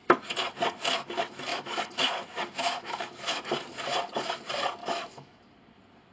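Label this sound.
hand plane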